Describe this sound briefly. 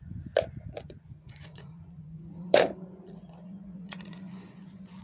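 Plastic and wooden clothespins clicking and clattering as they are picked up and dropped into a plastic storage box: scattered sharp clicks.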